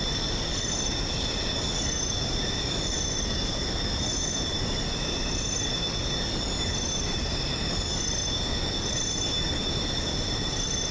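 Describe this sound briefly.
Night forest insect chorus: several insects trilling steadily on different high pitches, one of them pulsing in an even rhythm, over a low, even background hiss.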